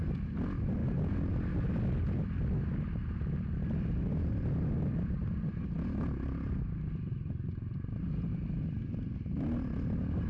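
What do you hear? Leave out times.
Dirt bike engine heard from the rider's own helmet camera at race pace, revving up and down without a break.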